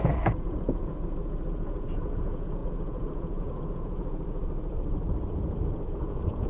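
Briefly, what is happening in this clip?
Volkswagen car engine running at idle, a steady low rumble.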